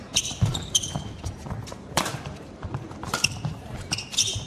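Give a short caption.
Badminton rally: rackets striking the shuttlecock several times.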